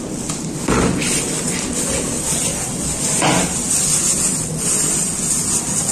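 A cardboard parcel being handled and set down on a table: one sharp knock about half a second in and a softer one a couple of seconds later. Light scraping follows, with scissors starting on the packing tape near the end.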